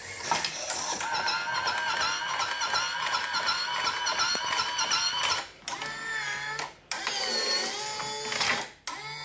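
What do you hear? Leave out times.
Motorised cigarette-tube filling machine (a converted Powermatic 3 Plus) running through its automatic cycle. Its motors whine, gliding up and down in pitch.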